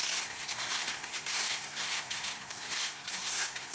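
Trampoline springs and frame creaking and rattling under a person walking across the mat, in a quick, irregular run of short creaks.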